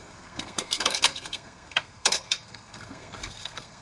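A low thump near the start, then scattered clicks and rattles from a dirt bike being handled with its engine off, its levers and loose parts knocking as it is checked over for damage after a crash.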